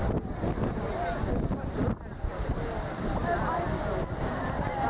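Wind buffeting a camera microphone, a heavy, steady rumble, with indistinct voices talking underneath.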